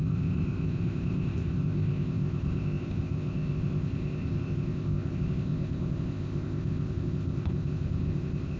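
A steady low hum with a few faint level tones, unchanging throughout, with no distinct taps or strikes.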